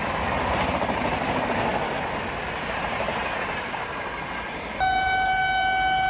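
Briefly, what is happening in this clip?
Passenger train running past at speed, its coaches rattling and rumbling over the rails.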